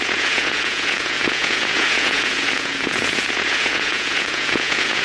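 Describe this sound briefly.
Steady crackling hiss with scattered sharp clicks, like rain or static.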